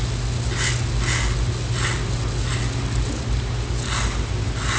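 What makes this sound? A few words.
safety razor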